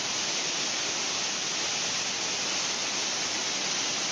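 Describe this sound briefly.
Floodwater rushing over a waterfall and down a swollen stream in spate, a steady, even rush of water.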